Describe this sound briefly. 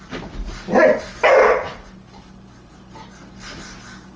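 A dog barking loudly at its ball toy in play.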